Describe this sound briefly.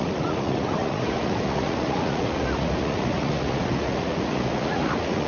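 Stream water rushing steadily as it cascades over granite rocks in a small waterfall.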